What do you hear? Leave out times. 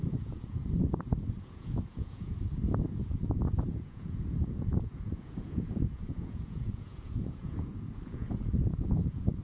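Sea wind buffeting the microphone in uneven gusts, a low rumbling noise over the wash of small waves breaking on rocks.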